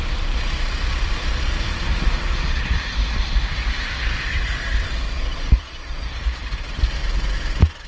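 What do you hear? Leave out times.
Go-kart engine running at speed on a lap.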